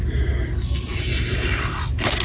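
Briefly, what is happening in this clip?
Washi tape roll packaging being opened by hand.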